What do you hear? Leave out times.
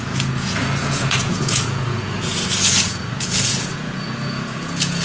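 Stiff paper rustling and crinkling in irregular bursts with scattered sharp clicks as a folded paper pinwheel is handled, pinned through the centre and fitted onto a plastic straw. A steady low hum runs underneath.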